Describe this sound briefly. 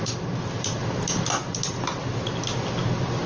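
Kodak Retina IIa's exposed film-advance mechanism worked by hand.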